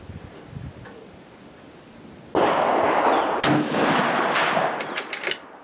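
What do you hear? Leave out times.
Type 99 bolt-action rifle (7.7 mm Arisaka) fired several times.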